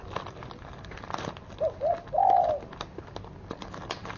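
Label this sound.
dove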